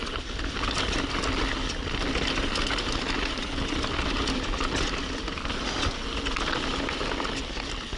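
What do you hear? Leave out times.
Mountain bike descending a rough dirt singletrack at speed: a steady rush of wind buffeting the bike-mounted camera's microphone, under the tyres rolling over dirt and stones, with frequent sharp clicks and knocks as the bike rattles over bumps.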